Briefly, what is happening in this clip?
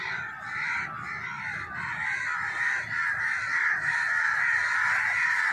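A flock of birds calling all at once, a dense chorus of overlapping calls with no gaps.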